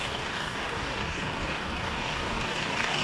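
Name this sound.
diesel locomotive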